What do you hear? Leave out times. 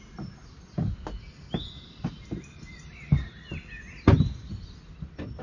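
Scattered knocks and thumps on a wooden plank deck as logs and wood are handled.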